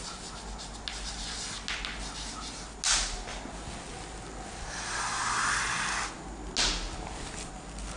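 Chalk writing on a chalkboard: faint scratching strokes, with two sharp taps of the chalk against the board about three seconds in and again near seven seconds, and a longer continuous scraping stroke between them.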